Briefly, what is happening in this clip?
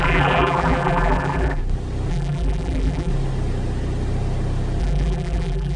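Inside a moving car: a steady low engine hum with tyre and road noise.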